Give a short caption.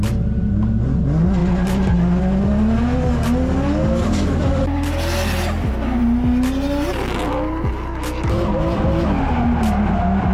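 Drift car's engine revving hard.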